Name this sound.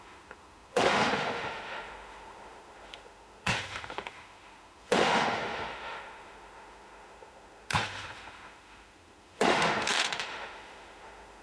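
fireworks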